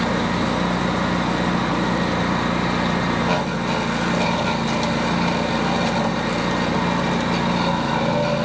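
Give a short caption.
Ventrac tractor running with its Tough Cut brush-cutter deck engaged, a loud steady drone as it mows through overgrown brush and tall grass.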